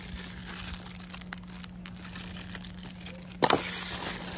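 Clear plastic packaging bags crinkling and rustling as hands handle them, with a sharper, louder rustle about three and a half seconds in.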